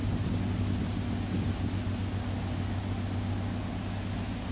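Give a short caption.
Low, steady engine hum of a passing general cargo ship, slowly fading as the vessel moves away, over a light hiss.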